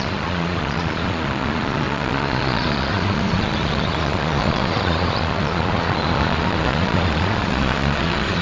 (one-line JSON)
{"title": "Gare de Poix-Saint-Hubert, Saint-Hubert, Belgique - Station ambience", "date": "2022-05-28 08:50:00", "description": "Railway crossing bell, train coming, a few birds.\nTech Note : SP-TFB-2 binaural microphones → Olympus LS5, listen with headphones.", "latitude": "50.02", "longitude": "5.29", "altitude": "322", "timezone": "Europe/Brussels"}